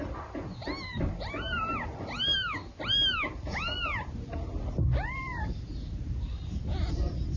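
Newborn kittens mewing: a run of about seven high-pitched mews, each rising and falling, then one more about five seconds in. A brief thump comes just before that last mew.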